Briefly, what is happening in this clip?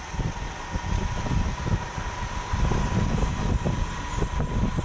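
Motorcycle riding along a road, its engine running with a steady whine.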